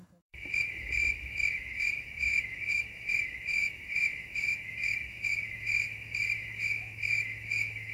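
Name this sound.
cricket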